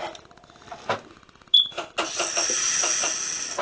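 A sharp clink of metal against a drinking glass, then about a second and a half of steady hissing sizzle as a hot gold tube is quenched in the glass of water.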